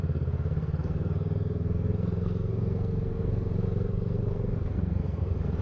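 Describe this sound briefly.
Motorcycle engine running under way.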